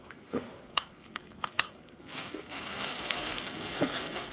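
A few soft clicks, then from about two seconds in a steady rustling and crinkling of packaging or wrapping being handled.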